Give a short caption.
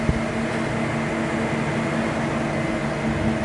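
Mori Seiki MV-35/40 CNC vertical machining center powered up and running.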